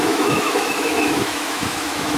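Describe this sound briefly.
Radio-controlled model Nashorn tank destroyer driving in stop-and-go spells.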